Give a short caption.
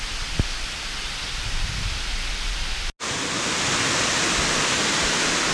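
Waterfalls rushing down a rock face, a loud, steady, even rush of falling water. It is interrupted by abrupt cut-offs.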